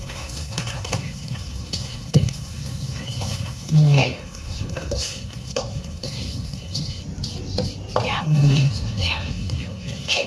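Metal slotted spatula scraping and stirring dry Nestum cereal crumbs around a steel wok, in repeated strokes over a light frying sizzle. A short low voice-like hum comes twice, about three and a half seconds in and near the end.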